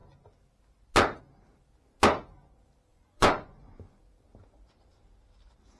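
Camp axe chopping into a piece of kindling wood: four sharp chops about a second apart. The wood is a little knotty.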